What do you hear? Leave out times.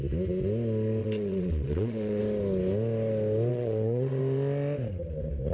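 Snowmobile engine revving up and down over and over in short throttle blips.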